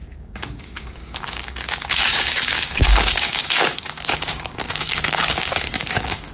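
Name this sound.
card pack wrapper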